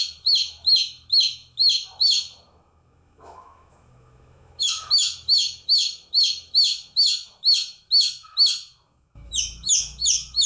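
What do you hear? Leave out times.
Domestic chicken chick peeping.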